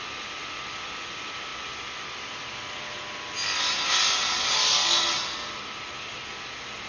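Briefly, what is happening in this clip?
Radial arm saw running and cutting balau hardwood strips for bed slats.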